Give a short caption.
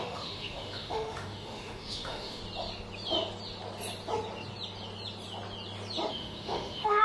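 Many small birds chirping continuously, a dense run of short, high, falling chirps.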